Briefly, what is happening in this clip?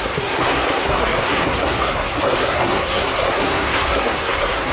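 Shallow river water splashing and swishing continuously as giraffes wade through it.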